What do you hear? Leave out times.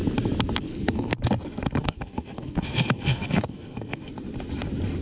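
Wind buffeting the microphone as a mountain bike rides over rough trail, a steady low rumble with scattered clicks and rattles.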